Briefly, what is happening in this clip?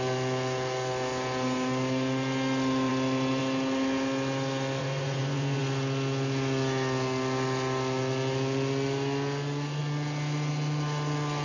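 Electric benchtop thickness planer running at full speed as a wooden board feeds through it, a steady motor-and-cutterhead tone whose pitch wavers slightly under load.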